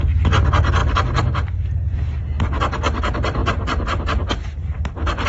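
A large metal coin scraping the coating off a scratch-off lottery ticket in quick, rapid strokes, with two short pauses, about one and a half seconds in and about four and a half seconds in.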